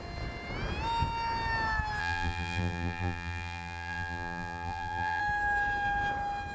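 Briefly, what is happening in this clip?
Electric motor of a foam radio-controlled MiG-35 model jet whining in flight.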